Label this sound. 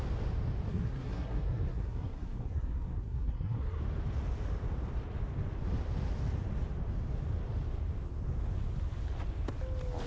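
wind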